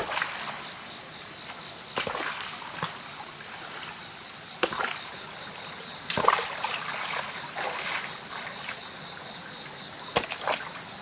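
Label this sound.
stone splash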